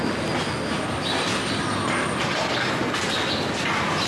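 Wheelchair wheels rolling steadily over a hard floor, with faint light clicks and a thin high squeak during the first half.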